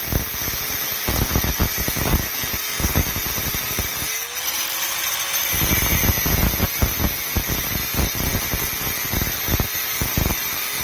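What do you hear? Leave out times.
Angle grinder with a thin 107 × 1.2 mm abrasive cutting wheel cutting through a 16 mm solid stainless steel rod: a loud, continuous grinding of disc on steel.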